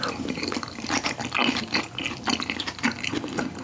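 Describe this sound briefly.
Close-miked wet chewing of saucy tteokbokki and grilled beef brisket, full of small sticky smacks and clicks.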